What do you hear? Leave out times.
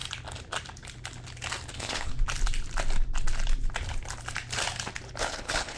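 A crinkly foil trading-card pack wrapper being torn open and crumpled by hand.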